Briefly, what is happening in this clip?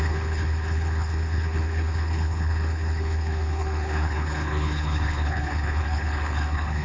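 Microlight trike's engine and propeller droning steadily in flight.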